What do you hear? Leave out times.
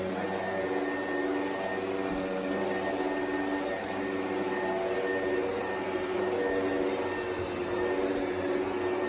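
Oreck upright vacuum cleaner running steadily while it is pushed over carpet: an even motor hum with a faint high whine that does not let up.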